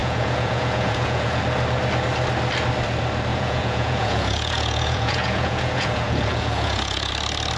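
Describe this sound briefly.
Tractor engine running steadily while it powers a three-point backhoe digging a trench. The engine gets louder.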